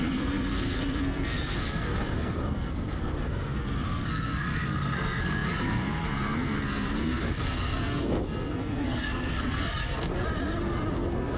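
Electric motor whine of a 2018 Alta Redshift MXR electric motocross bike, repeatedly rising and falling in pitch as the rider speeds up and slows on the track, over loud wind rush on the microphone.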